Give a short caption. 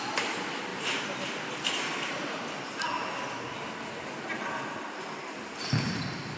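Futsal ball being kicked and bouncing on a hard indoor court, several sharp impacts, among players' shouts and calls, with the echo of a large sports hall.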